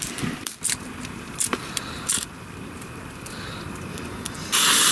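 A bonfire of burning sticks crackling with scattered sharp pops. About three-quarters of the way in, a newly lit firework on the ground starts with a sudden loud hiss as it spits sparks, and the hiss keeps going.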